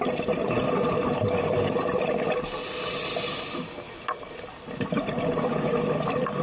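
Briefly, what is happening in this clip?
Scuba diver breathing through a regulator, heard through the camera housing underwater.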